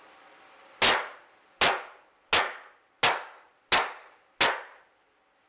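Six sharp blows about two-thirds of a second apart, each ringing briefly, as a temporary wooden support post is knocked loose from under the ceiling joists to remove it.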